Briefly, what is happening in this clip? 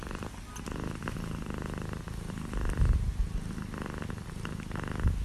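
Domestic cat purring: a steady low rumble with occasional louder swells.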